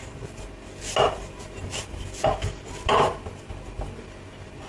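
Cookie dough being kneaded by hand in a glass bowl, with a few sharp knocks of the dough and bowl: two loud ones about a second and three seconds in, lighter ones between, and another at the very end.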